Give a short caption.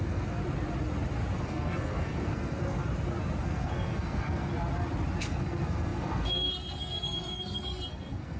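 Steady road-traffic rumble with indistinct voices underneath.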